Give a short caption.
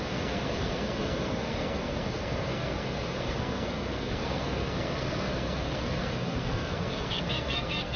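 Distant drone of a formation of SNJ Texans' radial engines under a steady rush of surf and wind.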